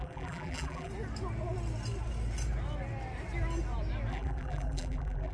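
Indistinct chatter of several people waiting in a crowded queue, with a few sharp clicks and a steady low rumble underneath.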